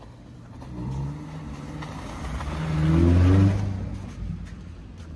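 SUV driving past on a snowy road. Its engine grows louder and rises in pitch as it accelerates, is loudest about three and a half seconds in, then fades away.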